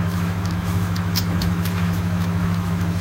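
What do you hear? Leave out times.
Cat suckling at a shih-tzu's belly: small wet sucking and smacking clicks, scattered irregularly, over a steady low hum.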